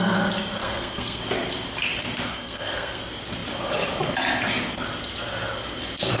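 Tap running into a bathroom sink while water is cupped in the hands and splashed onto the face, with drips and small splashes. A brief low hum sounds just after the start and again near the end.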